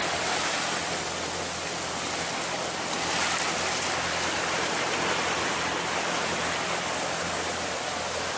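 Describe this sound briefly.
Wind and water rushing past a sailing yacht under sail, an even noise.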